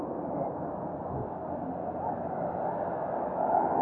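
Muffled outdoor street ambience: a steady low hum of traffic and surroundings, growing a little louder near the end.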